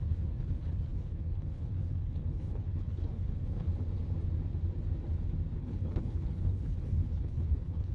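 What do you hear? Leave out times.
Car driving on a wet road, heard from inside the cabin.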